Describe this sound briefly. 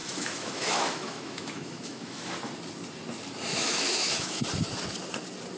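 Small animals scuffling and scurrying on a floor while playing: two short bursts of rustling and scrabbling.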